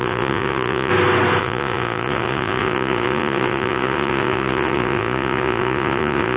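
Steady machinery hum in a ship's air-conditioning machinery space: an even drone with a constant low hum, a couple of steady tones and a hiss, with no distinct knocks or clicks.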